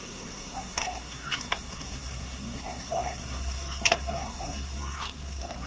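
A few scattered light clicks and taps of plastic wire connectors being handled and fitted during an inverter board swap, over a low steady hum.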